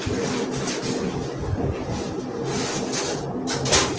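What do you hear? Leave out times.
Packing being handled in a cardboard carton.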